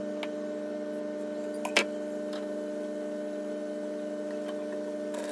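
Steady low electrical hum, with two light clicks about one and a half seconds in and a short rustle of cloth being handled near the end.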